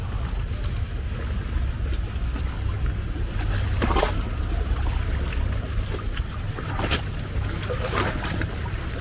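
Outdoor ambience: low wind rumble on the microphone under a steady high hiss, with a few brief, faint sounds around the middle.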